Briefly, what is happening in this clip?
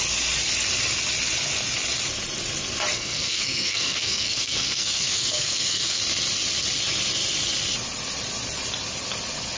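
Diced chicken sizzling as it fries in hot oil in a nonstick pan.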